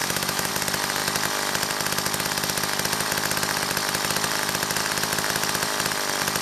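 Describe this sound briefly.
McCulloch Mac 15 chainsaw's two-stroke engine running.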